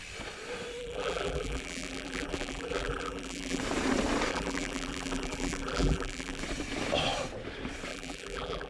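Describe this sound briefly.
A mountain bike riding over rough rock, its tyres rolling and the bike rattling, with irregular sharp knocks and thumps as the wheels hit and drop off rock ledges.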